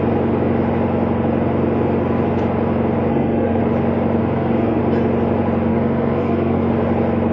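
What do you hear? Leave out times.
Steady mechanical hum with a constant low tone, running unchanged like a motor.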